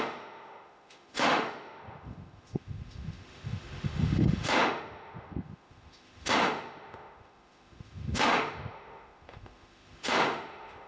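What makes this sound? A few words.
pistol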